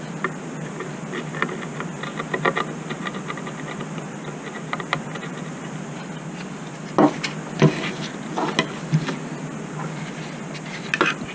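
Small clicks and light scraping as a circuit board is handled and a thin metal tool is run over its solder side, with two sharper knocks a little past halfway and a few more near the end.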